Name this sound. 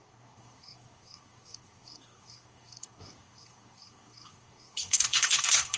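insect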